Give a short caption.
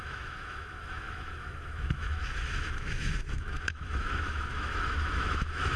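Wind rushing over a helmet-mounted camera's microphone during a static-line BASE jump and canopy flight.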